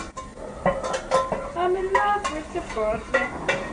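Metal fork clinking and scraping against a plate while twirling spaghetti: a string of small, irregular clicks and taps.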